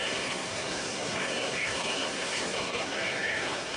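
Freight cars of a mixed manifest train rolling past on steel rails, a steady rumble and clatter of wheels, with brief high-pitched squeals coming and going.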